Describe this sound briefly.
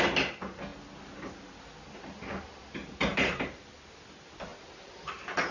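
Irregular clunks, knocks and scrapes of a shelf panel being handled and seated on a metal snake rack frame during assembly. There are a dozen or so separate bangs.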